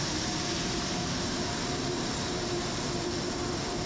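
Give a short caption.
Steady hum of a standing Amtrak train at an underground platform, led by P32AC-DM locomotive 709, with a held mid-pitched tone over an even rush of machinery noise.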